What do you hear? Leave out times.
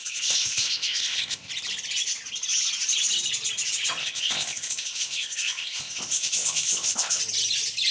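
A flock of budgerigars chattering and chirping without a break, a dense high-pitched warble, with a few light knocks mixed in.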